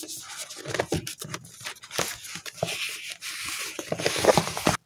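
Paper pages of a printed book being handled and turned by hand: a string of soft rustles and taps. The sound cuts off suddenly near the end.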